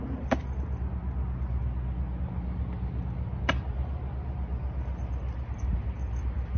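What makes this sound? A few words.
skateboard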